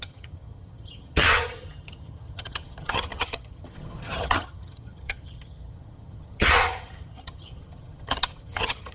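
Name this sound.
air rifle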